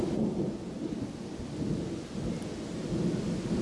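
Thunder rumbling low and continuously, swelling and easing in loudness, with a faint hiss of rain.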